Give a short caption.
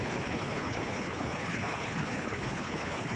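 Steady rush of sea surf on a rocky shore, mixed with wind buffeting the microphone.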